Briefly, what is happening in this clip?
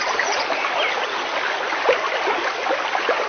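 Shallow snowmelt stream trickling and gurgling steadily over grass.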